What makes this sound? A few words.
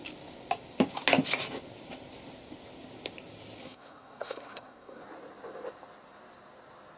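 plywood boards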